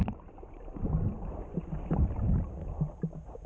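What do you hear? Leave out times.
Water heard from a camera submerged in a lake: muffled low sloshing and rumbling with scattered clicks and bubbly knocks.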